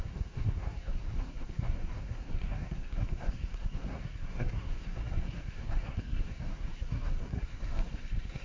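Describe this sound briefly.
Walking footsteps on a muddy woodland path, heard as a steady run of dull thuds with jostling from a body-worn camera.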